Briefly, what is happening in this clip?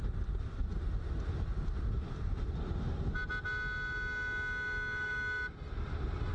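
Wind buffeting the microphone over a motorcycle engine running at road speed.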